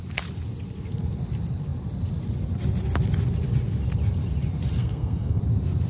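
Low, uneven outdoor rumble that grows slightly louder, with a few faint clicks.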